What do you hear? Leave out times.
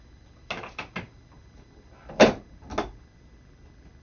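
Plastic ink pad cases and craft tools handled and set down on a work mat: scattered knocks and clicks.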